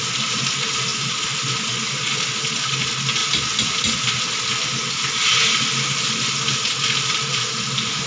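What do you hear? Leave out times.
Pot of chicken soup at a rolling boil, giving a steady bubbling hiss, while the fat is skimmed off the surface. The skimmer and ladle clink lightly against the pot in several short runs of ticks.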